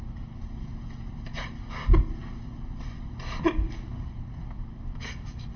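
A young man breaking down sobbing, with a handful of sharp gasping breaths between silences, the loudest about two seconds in, over a steady low hum.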